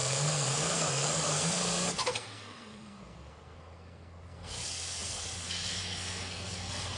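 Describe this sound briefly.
Hot Farm class pulling tractor, a modified Case IH with a turbocharged diesel, at full throttle pulling a weight-transfer sled.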